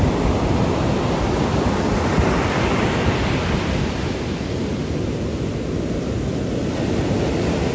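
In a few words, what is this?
ocean waves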